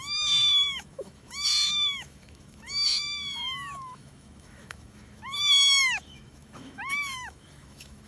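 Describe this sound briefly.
Very young kitten mewing in distress while held by a hand.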